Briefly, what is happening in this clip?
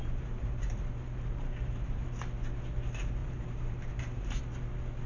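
Small kitchen shears snipping and cracking through crab leg shell.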